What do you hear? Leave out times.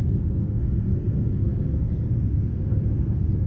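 Steady low rumble of a Boeing 787's engines and rushing air heard inside the passenger cabin during the climb after takeoff.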